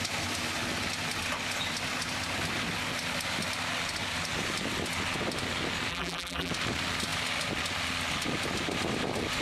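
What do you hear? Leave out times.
John Deere tractor's diesel engine running steadily at idle.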